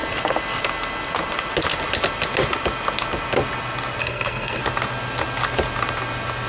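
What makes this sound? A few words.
clicks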